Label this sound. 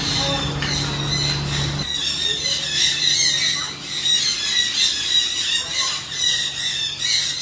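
animals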